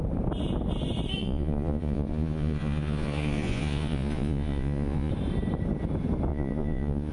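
Steady, loud wind rumble on the microphone mixed with the noise of a moving vehicle.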